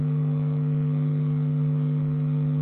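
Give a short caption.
Steady electrical hum, a stack of even tones strongest low down, picked up in the audio of a nest-box camera.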